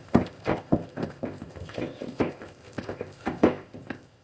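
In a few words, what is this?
spatula on pan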